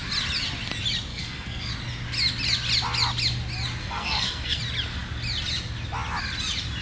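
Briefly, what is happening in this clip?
A flock of rose-ringed parakeets chattering without a break: many short, shrill calls overlapping.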